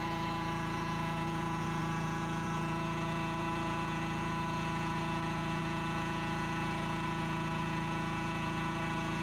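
Hot air balloon inflator fan's engine running at a steady pitch, blowing cold air into the balloon envelope as it fills on the ground.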